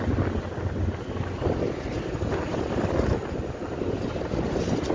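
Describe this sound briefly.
Wind rushing over the microphone from a moving vehicle, with road and engine noise and passing traffic underneath.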